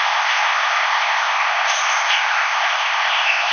Antietam Creek at Antietam Battlefield, Sharpsburg, MD, USA - The Battle of Antietam
A recording taken on the banks of Antietam Creek just south of the final battle of Antietam.